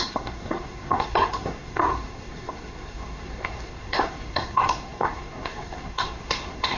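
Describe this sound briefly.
A metal bowl knocking and clinking against a cooking pan as cooked rice is tipped and tapped out of it into the dal.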